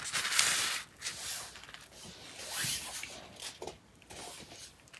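Nylon play-tent fabric rustling in a few short swishes, the loudest in the first second.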